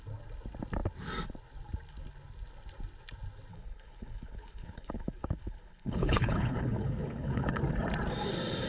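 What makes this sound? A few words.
underwater noise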